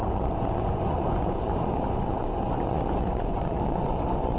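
Semi truck's engine and road noise at highway speed, heard inside the cab through the dashcam: a loud, steady low rumble.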